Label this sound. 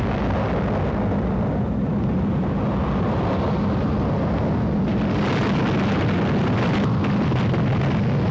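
explosion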